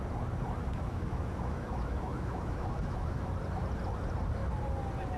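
A distant emergency-vehicle siren sounding a rapid repeating yelp, switching near the end to a slower wail that dips and then climbs in pitch, over a steady low rumble.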